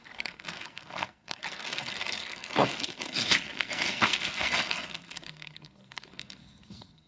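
Clear zip-lock plastic bag full of small plastic Playmobil parts crinkling as it is handled, the loose pieces shifting inside. The crinkling is loudest in the middle and fades out near the end.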